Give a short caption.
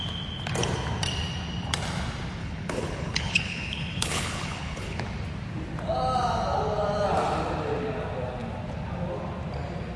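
Badminton rackets hitting a shuttlecock in a rally, sharp smacks at irregular intervals with a short echo of a large hall after them. Shoes squeak briefly on the wooden court floor between shots.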